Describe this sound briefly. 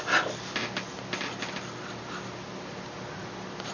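Paintbrush strokes on watercolor paper: a few faint, short swishes and scratches.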